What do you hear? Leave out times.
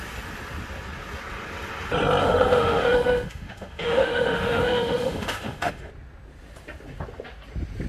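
Pig in a livestock transport truck squealing: two long, loud squeals.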